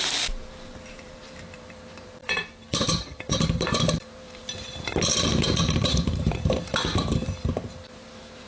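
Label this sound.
pouring water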